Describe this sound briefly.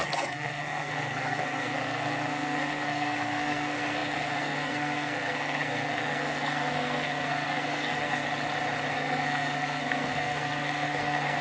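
Electric stick blender running steadily in a tall jug, emulsifying garlic, lemon juice and a thin stream of oil into a creamy garlic sauce.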